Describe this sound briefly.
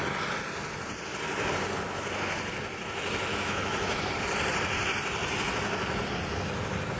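Diesel locomotives working hard as they shove through deep snow drifts, a steady loud engine drone.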